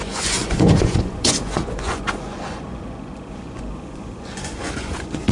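Handling noise from a pair of sneakers being moved by hand: rustling, with a few dull thumps about half a second in and again near the end.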